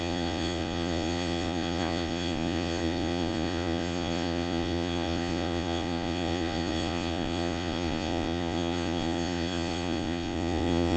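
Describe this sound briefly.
Borewell drilling rig running steadily, with water gushing and splashing out of the bore.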